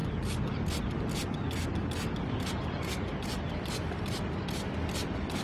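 Hand trigger spray bottle squeezed over and over, giving a steady run of short hissing sprays at about two or three a second, misting liquid fertilizer onto mango leaves.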